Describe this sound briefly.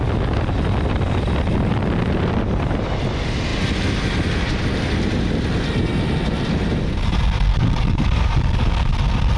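Buell Hammerhead 1190 V-twin motorcycle being ridden, its engine running under heavy wind noise on the microphone.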